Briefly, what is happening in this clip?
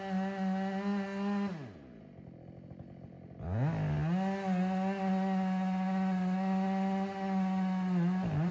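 Chainsaw cutting through a poplar trunk during felling.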